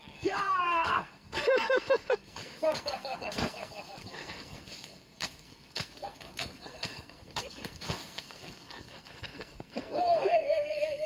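Footsteps crunching through dry leaf litter, with scattered sharp cracks of twigs snapping underfoot. A voice calls out near the start and breaks into a quick run of laughter about one and a half seconds in, and more voice comes in near the end.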